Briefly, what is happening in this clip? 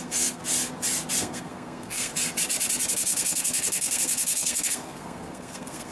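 Soft pastel stick scraping across toothy paper in spells of short strokes.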